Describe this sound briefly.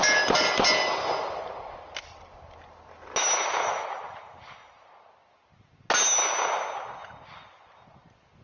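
Steel targets clanging under gunfire.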